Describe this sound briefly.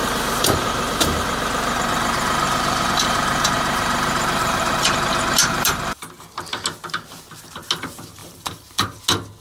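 LS compact tractor's diesel engine idling, with frequent metal clanks and rattles as a bush hog is wrestled onto the three-point hitch.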